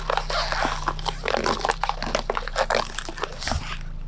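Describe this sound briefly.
Crunching and crackling of objects being crushed under a slowly rolling car tyre, in two long spells of dense snaps with a short lull between, over the steady low hum of the car's engine.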